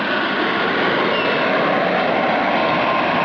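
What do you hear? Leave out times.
Jet engines of a Boeing 757 airliner on final approach, a loud, steady rushing roar with a faint whine that slowly falls in pitch as the plane passes and moves away.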